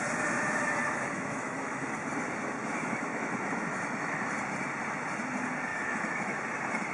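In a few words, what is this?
freight train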